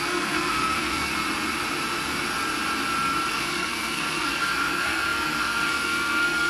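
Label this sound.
electric motor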